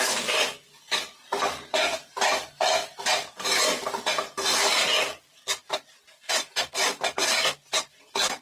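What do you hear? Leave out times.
Metal spoon scraping and stirring gram flour roasting in ghee in a nonstick kadai, with repeated rasping strokes against the pan.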